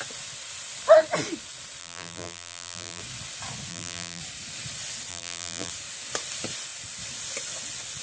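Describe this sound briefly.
Fried potatoes and boiled figs being stirred into sizzling spiced masala in a pan, the oil hissing steadily under frequent short scrapes and clicks of the stirring utensil against the pan.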